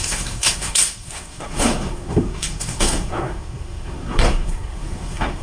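A few light clicks and knocks, then one sharp knock a little under four and a half seconds in, over a faint steady low hum.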